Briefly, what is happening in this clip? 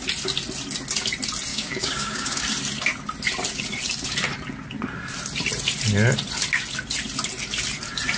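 Tap water running and splashing onto a 12-inch telescope mirror in a kitchen sink as a hand spreads the water over the glass to rinse off dust and dirt.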